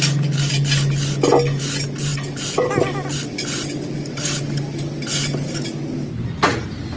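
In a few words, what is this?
metal scraping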